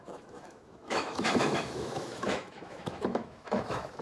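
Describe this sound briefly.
Cardboard packaging being handled and slid open by hand, with rustling and scraping of cardboard and paper and scattered knocks and thunks.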